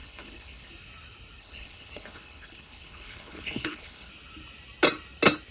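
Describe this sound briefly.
Rainforest insects keeping up a steady high-pitched chorus with a pulsing trill, over scattered clicks and knocks.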